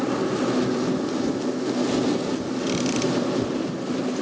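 Boat's outboard engines running steadily at trolling speed, mixed with the rush of wind and wake water. A brief high rattle about three seconds in.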